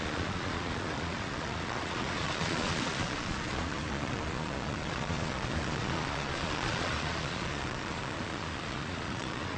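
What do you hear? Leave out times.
Small waves gently breaking and washing up on a sandy beach.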